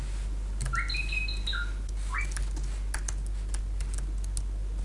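Typing on a computer keyboard: irregular keystroke clicks. A bird gives a few short, high chirps about one to two and a half seconds in.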